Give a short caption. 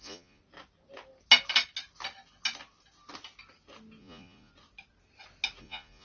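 Cutlery clinking and scraping on plates while eating, a scatter of short sharp clicks.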